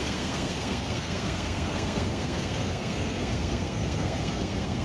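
Steady rush of shallow surf and moving sea water, with wind buffeting the microphone.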